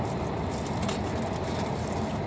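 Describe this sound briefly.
Steady road and engine noise inside the cabin of a moving car, with a few small clicks scattered through it.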